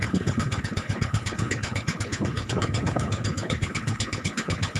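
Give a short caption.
Engine of a motorized outrigger boat (bangka) running steadily under way, a fast, even chugging.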